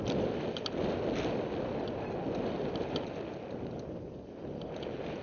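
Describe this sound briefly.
Mountain bike rolling along a dirt singletrack, heard from the rider's own helmet camera.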